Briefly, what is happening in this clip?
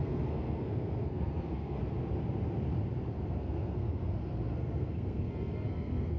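Keisei 3000-series commuter train heard from inside the car: a steady rumble of wheels on rail.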